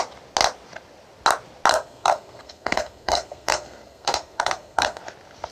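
Long fingernails tapping on the hard plastic case and clear lid of a round eyeshadow compact: about a dozen sharp clicking taps, loosely grouped in threes, with quiet between them.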